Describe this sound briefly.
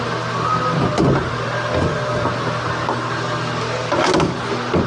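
Several sharp metal knocks and rattles as the latch of a corrugated metal shed door is worked by hand.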